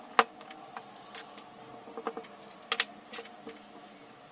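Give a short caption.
Irregular light clicks and taps of hard plastic as a clear acrylic stamp block and small Ranger Archival Ink pad cases are handled, the pad tapped onto the stamp to ink it and the stamp pressed onto card.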